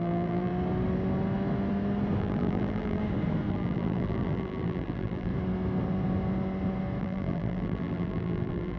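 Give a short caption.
BMW S1000RR's inline-four engine pulling at cruising speed.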